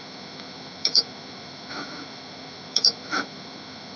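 Two faint computer mouse clicks about two seconds apart, each a quick press-and-release pair.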